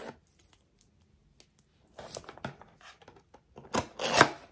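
An Echo Dot's cardboard retail box being unsealed and opened by hand: a few short rubbing and scraping sounds of cardboard and sticker, the loudest about four seconds in.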